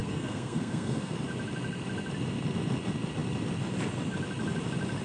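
Suzuki Burgman 650 maxi-scooter cruising at steady highway speed: its parallel-twin engine, with wind and road noise, makes a steady drone. A faint short trill of rapid ticks comes twice, about three seconds apart.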